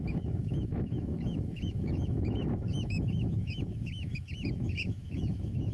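Many birds calling at once: short, fluting notes that rise and fall, several a second and overlapping, over a low wind rumble on the microphone.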